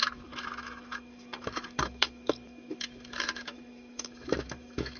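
Scattered clicks, taps and light knocks of a Tektronix 2225 oscilloscope's metal case being handled and turned over on a workbench while its case screws are being undone. A few short rustles come with the clicks, over a faint steady hum.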